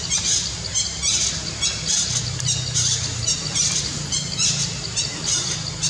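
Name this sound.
animal call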